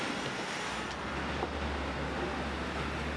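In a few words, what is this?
bus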